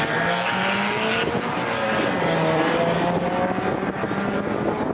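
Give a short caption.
Several cars' engines revving hard on a track, each pitch climbing and dropping again as they shift and brake, with more than one car heard at once.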